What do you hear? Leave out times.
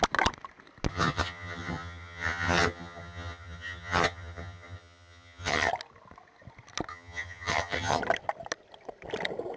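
Underwater sound in a swimming pool during an underwater hockey game: gurgling water and bubbles with many sharp clicks and knocks.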